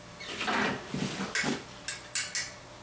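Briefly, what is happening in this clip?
Scattered small metal clinks and clicks of bicycle parts being handled as a hub-motor wheel's axle is set into the fork dropouts and its washers and nuts fitted.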